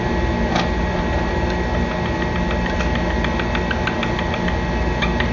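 Rose-ringed parakeet pecking and nibbling at a plastic toy bird: one sharp click about half a second in, then a quick, irregular series of small clicks, over a steady background hum.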